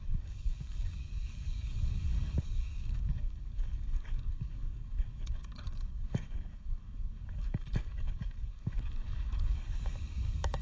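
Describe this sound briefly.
Mountain bike ridden down a dirt forest trail: a steady low wind rumble on the microphone with tyre noise, and bunches of sharp clicks and rattles from the bike over bumps.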